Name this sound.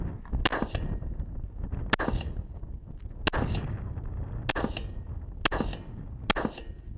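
rifle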